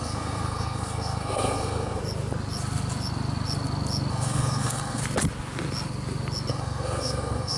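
Insects chirping in a steady, regular series of short high pulses, a few each second, over a constant high drone, with one sharp knock about five and a half seconds in.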